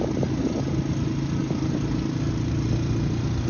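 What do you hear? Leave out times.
A small engine running at a steady speed, a constant hum that swells and eases slightly in level.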